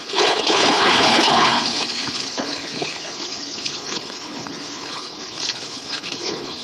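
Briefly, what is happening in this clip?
Footsteps and a metal wheelbarrow moving over dry brush and stony ground, with rustling and occasional knocks and crunches.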